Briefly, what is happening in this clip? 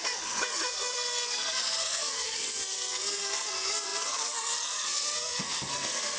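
Several radio-controlled model racing cars running laps, their high-pitched motors overlapping and constantly rising and falling in pitch as they accelerate and brake.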